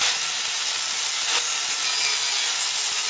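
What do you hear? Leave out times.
Angle grinder with a flat sanding disc running against the sheet steel of a car's engine bay, smoothing down the stubs of cut-off ABS brackets: a steady sanding hiss.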